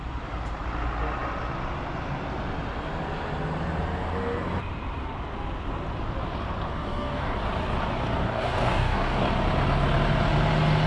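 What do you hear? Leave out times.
City buses' diesel engines running as they pull away and drive through the terminal, with the rumble rising and falling.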